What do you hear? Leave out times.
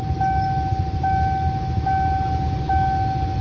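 Level-crossing warning signal beeping in a steady pulse.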